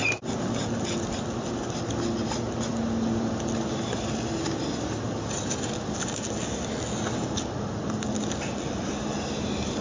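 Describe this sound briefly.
Knife blade scraping along the edge of a split bamboo half, shaving it sharp to make a fire-saw blade.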